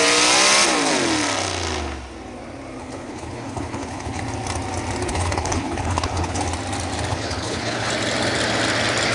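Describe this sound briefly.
A naturally aspirated two-wheel-drive pulling truck's engine runs loud at high revs under load while pulling the weight sled, its pitch wavering up and down.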